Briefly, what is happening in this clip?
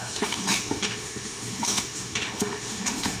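Wooden spatula stirring spaghetti sauce in a stainless steel saucepan: faint, irregular clicks and scrapes against the pot.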